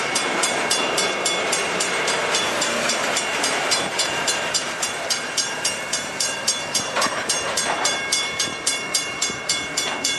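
Grade-crossing warning bell ringing in steady strokes, about three to four a second, over the rumble of freight hopper cars rolling slowly through the crossing. A few louder knocks come from the cars partway through.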